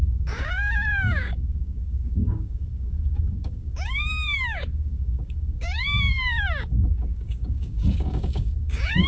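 Newborn Persian kittens mewing: four separate thin cries, each about a second long, rising and then falling in pitch.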